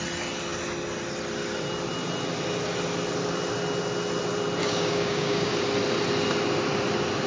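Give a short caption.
Hoover WindTunnel Anniversary Edition upright vacuum's 12-amp motor running steadily with a constant whine, its suction going through the on-board hose to the crevice tool.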